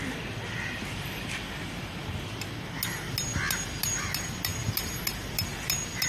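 A hammer drives a marking peg into the ground with a steady run of sharp taps, about three a second, starting about three seconds in.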